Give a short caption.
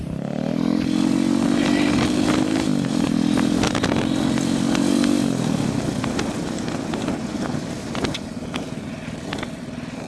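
Royal Enfield Thunderbird's single-cylinder engine idling with a steady low thump.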